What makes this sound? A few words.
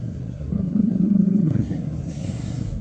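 cat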